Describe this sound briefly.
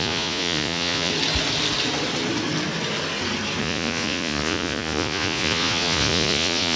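A model railway locomotive running along the track: its electric motor and wheels on the rails make a steady whirring rumble that swells and eases as it moves nearer and farther.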